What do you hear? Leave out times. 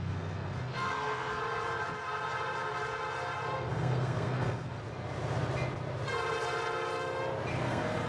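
Norfolk Southern diesel freight locomotive's multi-note air horn blowing a chord in a series of long and short blasts as the train approaches. After a pause it sounds long, long, short.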